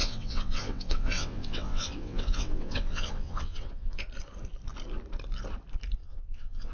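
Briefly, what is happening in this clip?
Close-miked biting and chewing of spicy gluten sheets (la pian, a flat latiao snack).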